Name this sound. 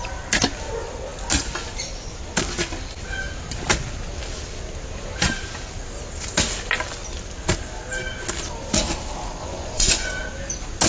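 garden hoe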